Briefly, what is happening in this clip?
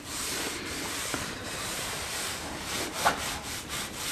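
Cloth rag rubbing over timber slats, wiping on boiled linseed oil.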